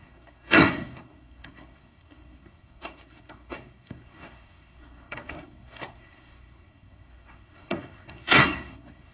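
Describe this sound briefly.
Hands working on a walnut wooden case.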